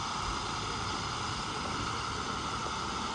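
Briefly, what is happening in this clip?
A 2009 International WorkStar 7300's 7.6-litre MaxxForce diesel engine idling.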